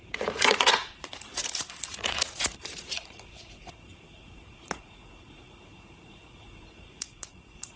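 Close-up crinkling and rustling of packaging handled for about three seconds, then a few short, sharp clicks of a cosmetic tube's cap being worked near the end.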